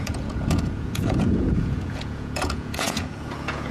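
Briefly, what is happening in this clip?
Cordless nail gun firing nails into cypress soffit boards.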